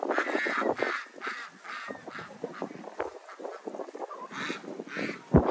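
Domestic ducks quacking in a quick run of short, repeated calls. A gust of wind buffets the microphone near the end.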